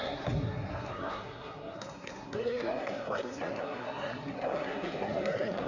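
A basketball bouncing on a gymnasium's hardwood floor, with the voices of players and spectators talking throughout and a short rising squeak about three seconds in.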